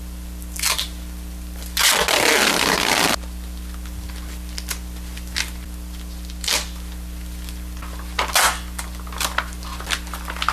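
A long strip of duct tape ripped off the roll in one pull lasting just over a second, about two seconds in, with a few sharp crinkles and taps of tape and wrapping being handled around it.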